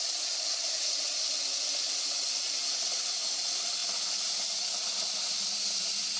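Kitchen faucet running a strong stream into a metal pot in a sink, filling it with water; a steady, even hiss.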